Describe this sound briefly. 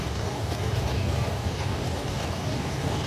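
Antique Farmall farm tractor's engine running steadily at low speed as the tractor drives slowly past, with a low, even beat.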